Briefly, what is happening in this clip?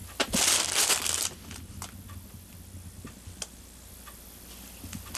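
Fabric cat tunnel rustling and crinkling as a cat pounces into it and scrabbles at the toy inside.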